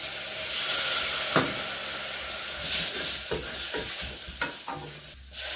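Leek, celery and flour sizzling in butter in a stainless-steel saucepan, a roux in the making, while a wooden spatula stirs and scrapes the pan bottom in several short strokes.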